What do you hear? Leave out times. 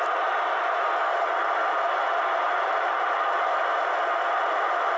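Steady FM receiver hiss from a TYT TH-9800 transceiver's speaker on the 2 m ISS downlink: the squelch is open on a carrier-less channel between the astronaut's transmissions.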